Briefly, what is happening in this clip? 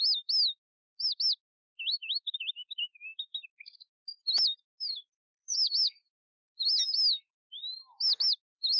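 Red avadavat (strawberry finch) giving its flock call.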